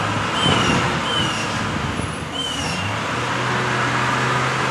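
Steady low hum of vehicle traffic, with a bird repeating short falling chirps about once a second and a single knock under a second in.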